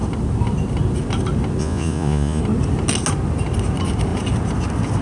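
Tarot cards being handled: a few faint clicks and light taps, with a sharper double click about two and a half seconds in, over a low steady background hum.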